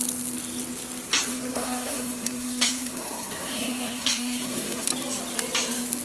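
Meat fat sizzling on a parrilla (asado grill), with sharp crackles and pops every second or so, over a steady low tone that breaks off now and then.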